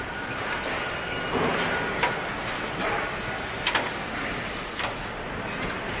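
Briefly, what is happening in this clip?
Car assembly plant floor noise.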